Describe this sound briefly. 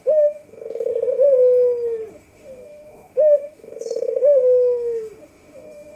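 White ringneck dove (puter putih) cooing.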